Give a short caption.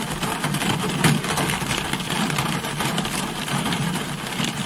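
Steady rain falling on a car, a dense patter of drops with frequent sharper individual hits.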